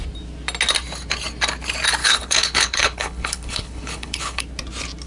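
Metal Luke Skywalker Legacy Lightsaber hilt being handled: a quick run of small clicks and scrapes, as of hilt parts and threads being worked together after the battery check.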